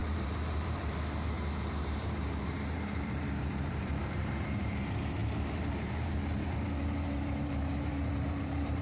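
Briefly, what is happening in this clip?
John Deere 4430's turbocharged six-cylinder diesel running steadily, pulling a Gehl mower conditioner that cuts and conditions thick, tall hay grass. A loud, continuous drone with a steady low hum.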